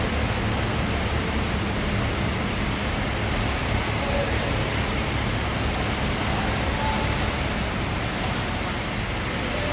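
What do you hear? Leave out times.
Diesel engines of mobile cranes, an ACE pick-and-carry crane nearest, running steadily while they hold and tilt a large steel silo.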